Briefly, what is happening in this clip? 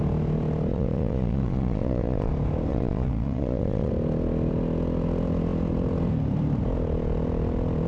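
Yamaha WR250F dirt bike's four-stroke single-cylinder engine running under way.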